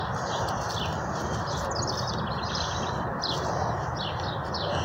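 Songbirds chirping and singing: a continuous run of short high notes with a quick trill about one and a half seconds in, over a steady outdoor background hiss.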